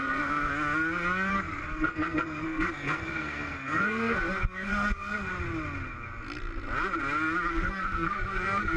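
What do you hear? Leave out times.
Motocross bike engine revving up and down again and again as the rider works the throttle and gears around the track. It is heard from a helmet camera, with wind rushing over the microphone.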